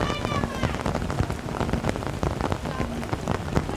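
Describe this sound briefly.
Rain pattering close to the microphone, many small sharp drop hits over a steady hiss.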